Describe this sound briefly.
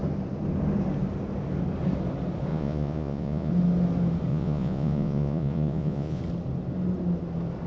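Outboard motors on center-console boats running at speed through rough inlet water, a steady low engine drone mixed with waves breaking and wind rumbling on the microphone.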